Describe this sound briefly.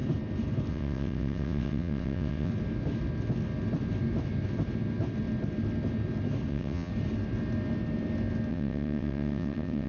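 Cabin noise of a Boeing 737-800 on its takeoff roll.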